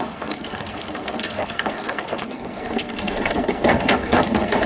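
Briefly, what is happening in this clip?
Wall-mounted garden hose reel being turned as the hose is wound onto it.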